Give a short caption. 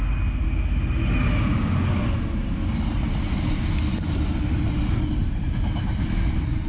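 Container freight train passing close by at speed, a loud, steady rumble of wheels on rail as the wagons go past.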